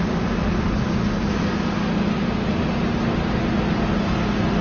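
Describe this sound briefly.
John Deere STS combine harvester running steadily while harvesting: a continuous engine and threshing-machinery drone with a steady hum.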